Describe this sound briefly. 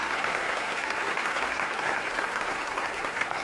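Congregation applauding, the clapping gradually dying away.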